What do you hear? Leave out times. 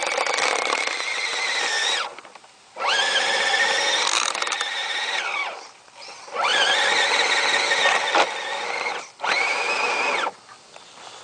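Axial AX10 radio-controlled crawler's electric motor and geared drivetrain whining under the load of pushing a snow plow.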